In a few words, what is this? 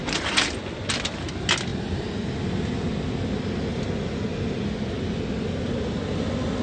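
surf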